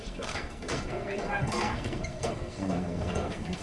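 Indistinct voices of people talking in a room, with several short, sharp clicks scattered through them.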